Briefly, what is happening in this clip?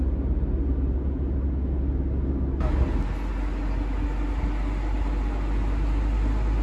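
Car on the move: a steady low rumble of engine and road noise.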